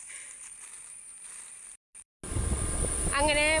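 Fairly quiet for the first two seconds, then after a brief dropout a loud, steady low rumble of wind on the microphone of a moving scooter begins, with a person's voice over it near the end.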